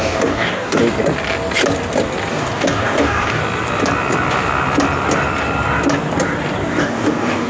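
Hand-pumped knapsack sprayer in use: irregular clicks and knocks, about one or two a second, from its pump lever and tank while it sprays.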